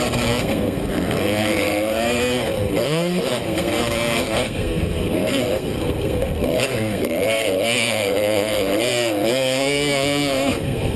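250-class motocross bike engine at race pace, its pitch swinging up and down constantly with throttle and gear changes, heard on board from the rider's helmet.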